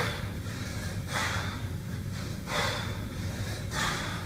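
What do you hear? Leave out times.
Sharp, forceful breaths of a man doing continuous kettlebell cleans with a 32 kg bell.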